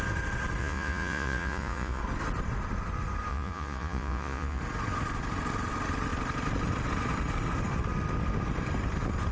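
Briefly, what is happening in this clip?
Honda CRF250 Rally's single-cylinder engine running steadily while the bike cruises, under a dense low rush of wind and road noise, with faint whining tones that drift slowly up and down in pitch.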